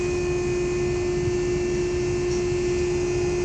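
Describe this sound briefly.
The rescue boat davit's motor runs with a steady, even hum as the davit slews the boat, over a low rumble.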